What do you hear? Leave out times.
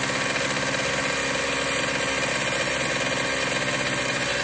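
Engine on a small fishing boat running steadily, a constant drone with a hum.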